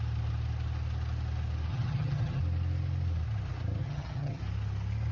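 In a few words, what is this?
tractor engine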